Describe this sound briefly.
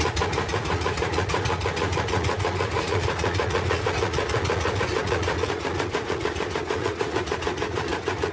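A small engine-driven machine running steadily with a fast, even pulsing beat.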